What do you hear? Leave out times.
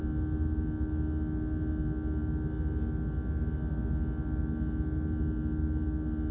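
Steady in-flight cabin noise of an Airbus A320-211 beside its CFM56-5A1 turbofan engine. It is a loud, even rumble of engine and airflow, with a constant hum and several steady tones above it.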